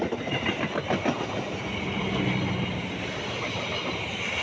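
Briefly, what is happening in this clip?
Diesel-electric locomotive and its passenger coaches passing close by, the wheels clattering over the rail joints.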